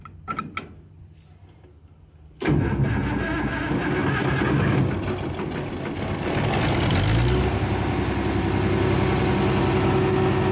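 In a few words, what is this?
tractor engine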